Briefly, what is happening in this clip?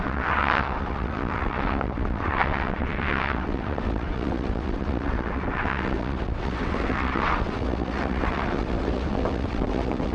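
Steady low rumble and road noise of a moving car.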